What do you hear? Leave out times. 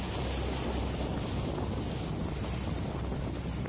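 Wind buffeting the microphone over the steady rush and splash of water at a moving boat's bow.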